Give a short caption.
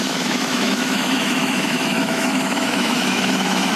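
Light turbine helicopter running steadily on the ground, its engine and main rotor turning over at a constant pitch.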